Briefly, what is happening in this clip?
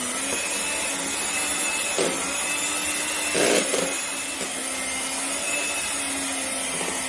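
Electric hand mixer running, its beaters whipping a frozen vanilla ice-cream base in a plastic bowl.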